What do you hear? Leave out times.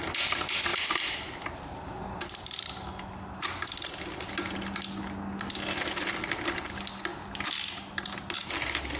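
Hand tools working on a dirt bike engine's gear-shift mechanism: irregular metal clicking and clinking of a ratchet, wrench and loose engine parts.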